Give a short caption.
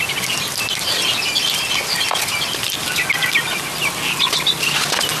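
Hands working wet clay, with scattered sharp pats and slaps as clay is pressed onto a banana-stem mould.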